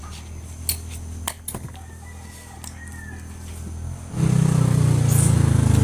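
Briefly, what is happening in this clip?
Hands splitting and peeling wild passion fruit over a woven bamboo tray: scattered clicks and taps of fruit and knife.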